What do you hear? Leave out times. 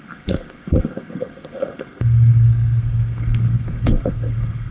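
Sharp knocks and clicks picked up through an underwater camera's housing.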